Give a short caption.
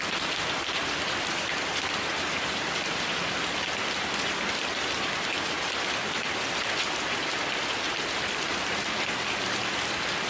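Steady rain falling on a window: a constant hiss with many sharp individual drops ticking through it.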